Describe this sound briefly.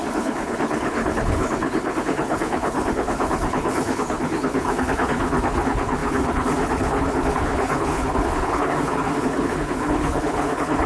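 Two steam locomotives double-heading a train up a grade, both working hard.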